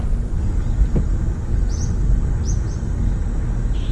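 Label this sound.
vehicle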